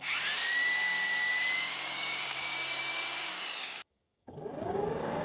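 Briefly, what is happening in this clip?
Champion XLT tapping drill running.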